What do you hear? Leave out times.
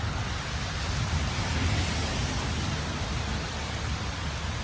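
Steady hiss of rain falling on wet pavement, with a low rumble underneath.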